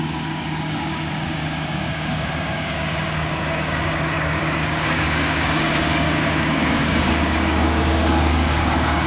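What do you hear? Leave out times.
HAMM single-drum road roller's diesel engine running steadily, growing louder as the roller comes closer.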